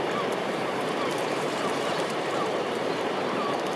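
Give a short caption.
Steady wash of small waves lapping among rocks.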